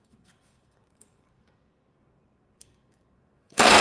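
Pneumatic rivet gun, turned down to about 50 PSI, firing one short rapid burst near the end, hammering a tungsten bucking bar laid over an aircraft rivet to set it from the front. Before the burst only a few faint clicks.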